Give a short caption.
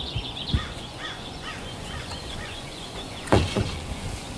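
Birds chirping and calling repeatedly over a steady low background rumble.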